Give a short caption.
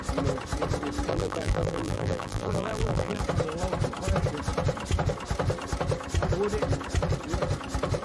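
International Harvester Type M 3 HP hit-and-miss engine running with a steady, rapid, regular mechanical clatter. Its crankcase breather is stuck.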